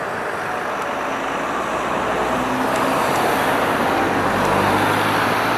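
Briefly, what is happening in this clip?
Hawker Hurricane's Rolls-Royce Merlin V12 engine running in flight as the aircraft makes a display pass, fading in from silence and growing steadily louder.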